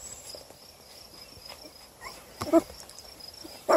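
A week-old beagle puppy giving short, faint squeaks about two-thirds of the way in and again near the end, over a faint steady cricket chirping.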